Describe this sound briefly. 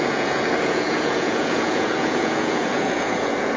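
Mercedes-Benz O-500 MA articulated bus's diesel engine running.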